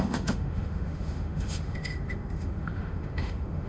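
Light clicks and clinks of tableware and a plastic cup being handled on a table, scattered irregularly. There is a brief, slightly louder mouth sound just after the start.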